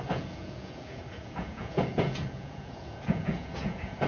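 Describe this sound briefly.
Toyo Rapid Railway 2000 series electric train running, heard from inside the car.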